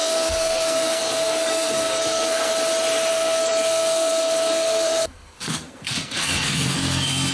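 Vacuum cleaner running on its hose attachment, a steady rushing hiss with a steady whine, that cuts off suddenly about five seconds in. After a couple of short knocks, a cordless drill-driver starts spinning near the end, running a bit that tapers screw holes in the plywood subfloor.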